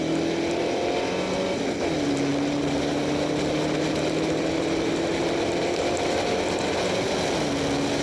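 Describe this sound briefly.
Spec Racer Ford's four-cylinder engine heard onboard under a heavy hiss of wind and rain spray.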